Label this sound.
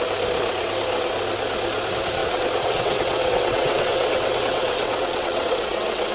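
diesel engine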